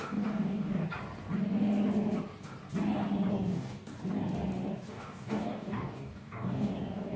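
Dogs growling in rough play: a series of low growls, each about half a second to a second long, with short breaks between them.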